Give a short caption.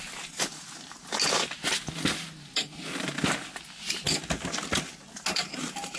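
A folding camp cot being put together.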